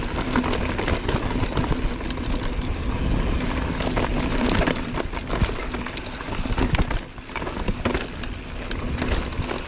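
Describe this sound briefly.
Mountain bike rolling down a dirt trail: tyres on dirt and stones with constant rattles and knocks from the bike over bumps, and wind buffeting the microphone.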